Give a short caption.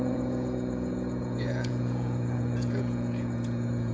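Steady low hum of a running machine, made of several held tones.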